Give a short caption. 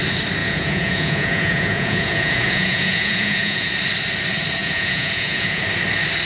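F-16 fighter's jet engine running at ground idle: a steady high whine over a continuous rushing roar and low rumble, unchanging throughout.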